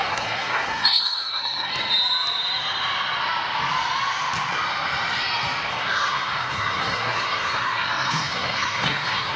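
Indoor volleyball rally: a referee's whistle blows about a second in, over steady chatter and calls from players and spectators in a gym, with the thuds of the ball being served and played.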